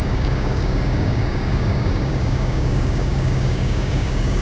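Tow truck's diesel engine running steadily on the road, heard from inside the cab as a constant low drone with road noise.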